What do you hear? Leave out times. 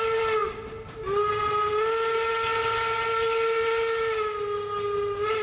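Steam whistle of the 4-4-0 locomotive York #17 blowing three long blasts.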